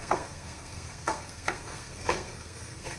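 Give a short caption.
Wooden spatula stirring and scraping thick carrot halwa in a steel pan.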